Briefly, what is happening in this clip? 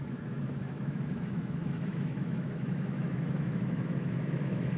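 1985 Pontiac Parisienne Safari wagon's engine idling steadily, heard from inside the cabin.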